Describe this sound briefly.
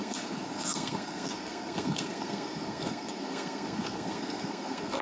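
Close-miked chewing of a mouthful of soft rumali roti with tarka: small wet mouth clicks and smacks.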